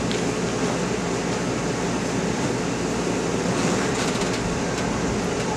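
Steady background noise in a room: an even hiss with a low hum under it and no distinct events.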